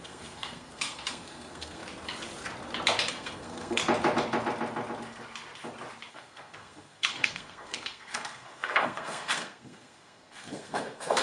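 Letterpress printing press being worked by hand: irregular clanks and knocks of metal and wood, with a quick run of rattling ticks about three and a half to four and a half seconds in and more knocks near the end.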